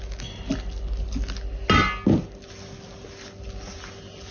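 Two clangs about half a second apart from a stainless steel mixing bowl being knocked, each ringing briefly, over the faint rustle of hands rubbing oil into flour.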